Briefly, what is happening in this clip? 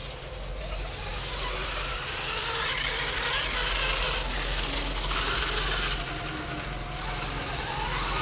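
Electric RC truggy running on a dirt track. Its motor whines up and down in pitch as it accelerates and brakes.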